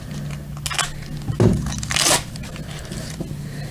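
Foil wrapper of a trading-card pack being torn open: a sharp click, then a thump, then a short crinkly rip just after two seconds in.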